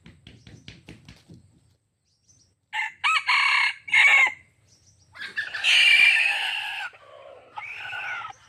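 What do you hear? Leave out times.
Red junglefowl roosters crowing.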